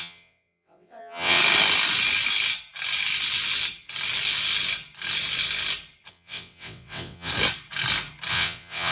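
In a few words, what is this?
impact wrench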